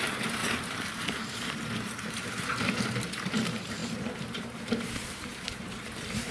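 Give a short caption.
Gritty crackle of an empty wheelbarrow rolling over a rough, sandy asphalt road, mixed with walking footsteps. A dense patter of small clicks and scrapes carries on throughout, with a few sharper knocks.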